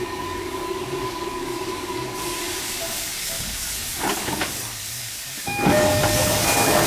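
Interior sound of a JR Kyushu 305 series electric train car: a steady hum with a faint whine. About five and a half seconds in, a sudden louder hiss sets in, with several steady tones over it.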